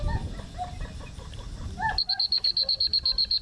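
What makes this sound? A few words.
training signal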